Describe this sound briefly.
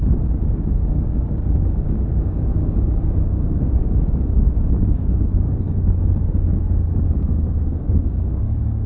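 Honda motorcycle ridden at road speed: a steady engine rumble mixed with wind rush.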